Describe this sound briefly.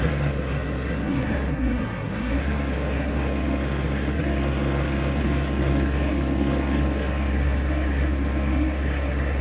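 Still RX70-30 Hybrid forklift's diesel engine running at a steady speed with an even tone.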